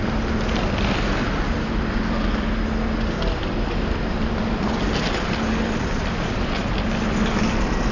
Graz, Hauptbahnhof - station walking
walking around Graz main station at Friday night
(Sony PCM D50, Primo EM172)
Graz, Austria, 31 January 2020